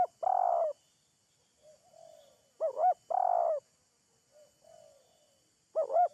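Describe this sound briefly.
Spotted doves calling back and forth.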